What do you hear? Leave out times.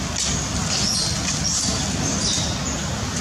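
Steady low outdoor rumble with scattered short, high crackles of dry leaves stirred by the monkeys moving on the ground.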